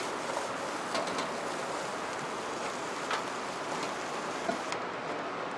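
Yakisoba vegetables and meat sizzling in a large pan over a wood fire: a steady frying hiss with a few scattered pops.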